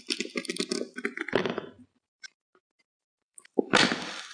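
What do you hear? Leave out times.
Ballpoint pen writing on a scrap of lined paper, heard close up: stretches of quick scratchy strokes broken by several sharp ticks, with silent gaps between.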